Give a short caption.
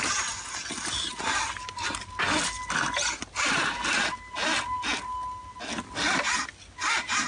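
Electric motor and gear drive of an RC scale crawler whirring in short stop-start bursts, the whine rising and falling in pitch as the throttle is worked.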